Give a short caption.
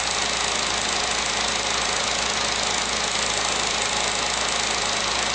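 16mm film projector running, giving an even, unchanging mechanical noise.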